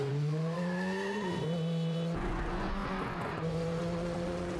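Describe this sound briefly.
Car engine revving hard, its pitch climbing and dropping through gear changes.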